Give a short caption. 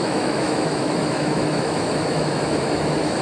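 Indoor skydiving wind tunnel running: a steady rush of air driven by its fans, with a constant hum of several fixed tones over it.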